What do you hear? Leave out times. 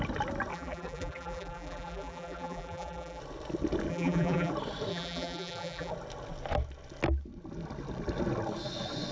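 Scuba regulator breathing heard underwater.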